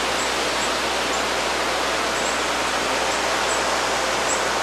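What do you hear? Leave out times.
Steady rushing outdoor ambient noise.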